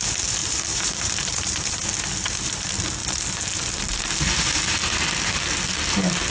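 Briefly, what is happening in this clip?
Salmon fillets sizzling on a hot ridged grill pan.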